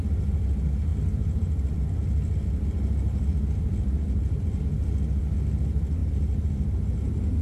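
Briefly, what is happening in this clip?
Manly ferry's engines running under way, a steady low drone, with the rush of the churning wake behind the stern.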